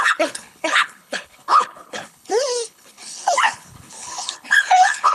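Several Pomeranians barking: short, high-pitched yaps coming in quick, irregular succession, some overlapping.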